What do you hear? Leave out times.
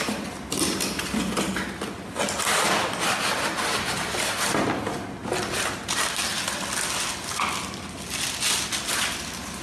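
Cardboard box being opened by hand: flaps pulled open and rustling, a cardboard insert slid out, with several sharp knocks and scrapes of cardboard.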